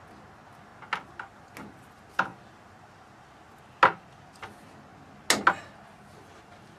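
Scattered sharp plastic clicks and taps, about half a dozen, with the loudest about four seconds in and a quick pair about five and a half seconds in. They come from black drip irrigation tubing being handled and fitted over a white plastic bucket.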